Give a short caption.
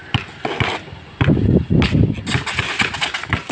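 Basketball dribbled on a concrete court.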